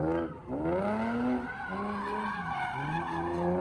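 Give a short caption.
A car's engine revving up and down repeatedly while its tires squeal as the car slides sideways across the road.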